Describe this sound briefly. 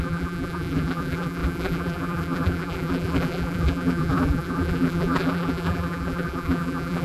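Bajaj Pulsar NS200 single-cylinder motorcycle engine running under way.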